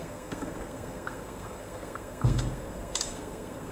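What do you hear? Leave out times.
Scattered light clicks and taps from hands handling a small screwdriver and electrical wires.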